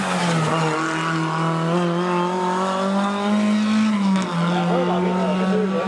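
Rally car engine running hard at high revs, its pitch held nearly steady but dropping briefly about a third of a second in and again about four and a half seconds in. Fainter wavering squeals rise and fall near the end.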